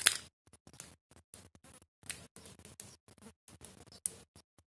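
Scattered small clicks and scrapes of a screwdriver working the terminal screw of a plastic one-way switch to fasten a wire, the sharpest click just after the start.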